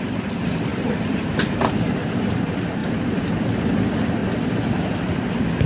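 Small bell on a kitten's collar jingling in irregular bursts as the kittens run and play, over a steady low background noise.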